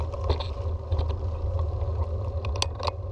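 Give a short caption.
Steady road rumble of a bicycle being ridden.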